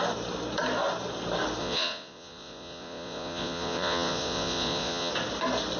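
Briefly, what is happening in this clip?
A vegetable medley of Brussels sprouts, onions and okra sizzling in a nonstick frying pan on a gas burner. A wooden spatula stirs and scrapes it, knocking sharply against the pan several times.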